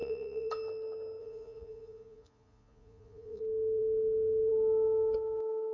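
Tuning fork on a wooden resonance box, just struck with a mallet, ringing a single steady pure tone with a second light click about half a second in. The tone fades almost away about two seconds in, then swells back up and holds: matched forks ringing in resonance.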